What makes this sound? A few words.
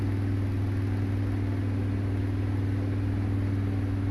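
machine hum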